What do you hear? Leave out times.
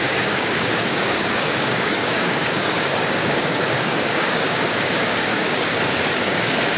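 Shallow rocky river running over small rapids: a steady rush of water.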